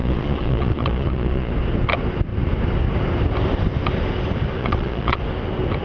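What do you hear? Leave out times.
Wind rushing over the microphone of a bicycle-mounted camera while riding along a road, with traffic noise and a few sharp clicks.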